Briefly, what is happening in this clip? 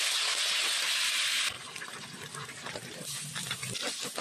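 Metal spatula clacking and scraping against a metal wok while stir-frying.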